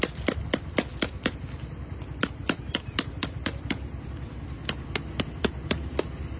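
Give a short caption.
A wooden rolling pin knocking down hard and repeatedly on a packet on a wooden chopping board.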